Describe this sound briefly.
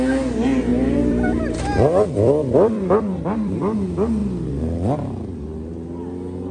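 Sport bike engine revved over and over, its pitch rising and falling in quick blips and longer pulls.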